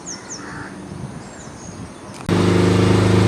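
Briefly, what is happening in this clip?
Small outboard motor driving a tour boat, running steadily at cruising throttle.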